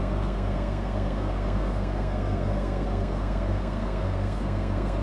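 Steady low electrical hum with room noise, with a few faint short scratches of a marker writing on a whiteboard.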